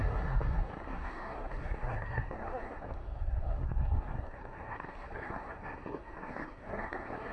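Ice skate blades scraping and gliding on rough outdoor ice, with wind buffeting the microphone during the first half. Sharp clicks near the end.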